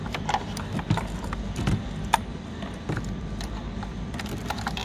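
Irregular metallic clicks and taps of a spark plug socket and extension being turned by hand, running a new spark plug into the cylinder head.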